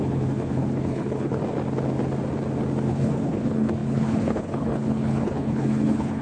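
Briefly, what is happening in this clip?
Ford 460 cubic-inch big-block V8 of a Raider 26 powerboat running steadily at speed, with wind buffeting the microphone.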